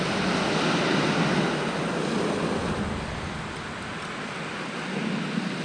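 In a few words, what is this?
ocean waves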